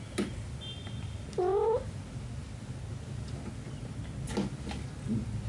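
A cat gives one short meow that rises in pitch, about one and a half seconds in. Two sharp taps come, one near the start and one a little past the middle.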